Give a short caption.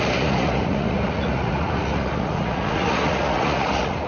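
Heavy truck's diesel engine running in low gear, heard from inside the cab: a steady low drone that shifts in pitch a few times, with several swells of road noise as oncoming trucks pass.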